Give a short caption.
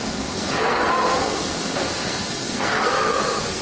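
A person breathing hard with exertion during squatting heel raises.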